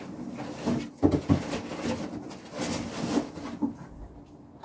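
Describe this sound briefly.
Soft, irregular handling noises of objects being moved about.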